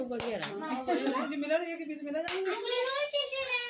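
A high-pitched child's voice, with no clear words, rising and falling in one long drawn-out sound near the end, over other voices. Short clicks and rustling of baby clothes being handled and unfolded.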